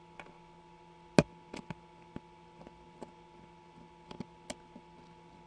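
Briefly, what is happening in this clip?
Scattered light clicks and taps of a small plastic bottle being handled and worked on a tabletop.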